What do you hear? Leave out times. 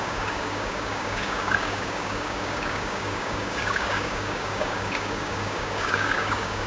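Soy milk being scooped from a stainless steel bowl with a small cup and poured into glass beakers: soft splashing and trickling with a few light knocks of the cup, over a steady low hum.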